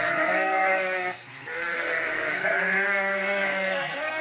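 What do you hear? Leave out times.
Sheep bleating over and over, one call after another with hardly a break, several voices at different pitches often overlapping.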